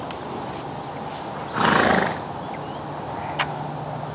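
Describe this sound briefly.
Morgan horse blowing air out through its nostrils.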